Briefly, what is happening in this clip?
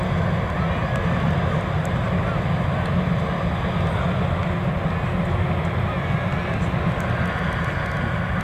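NASA crawler-transporter's diesel engines running under load as it carries the SLS rocket, a steady low drone that holds even throughout.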